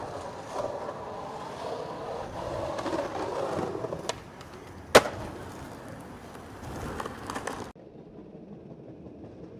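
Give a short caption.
Skateboard wheels rolling on pavement, broken by several sharp clacks of the board popping and landing tricks.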